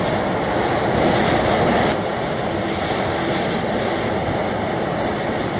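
Strong wind buffeting the microphone over choppy harbour water: a steady rushing noise that swells about a second in and eases a little just after two seconds.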